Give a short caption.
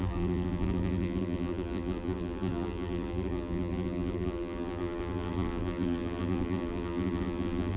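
Yamaha WR450F dirt bike's single-cylinder four-stroke engine running at varying revs as it is ridden.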